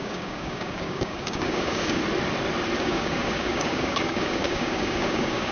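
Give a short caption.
A steady low hum in a kitchen, with scattered sharp clicks and knocks of dishes being handled and set down on a wooden counter.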